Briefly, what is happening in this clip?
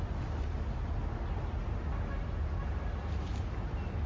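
Steady low wind rumble on the microphone, with a few faint rustles of dry grass and leaves as hands part the brush.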